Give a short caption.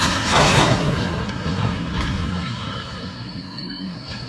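Freight train rolling past: a low steady rumble.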